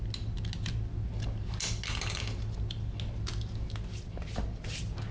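Utility knife cutting into the plastic housing of a trailer-wiring plug: a run of small clicks and scrapes, with a louder rasping cut about two seconds in.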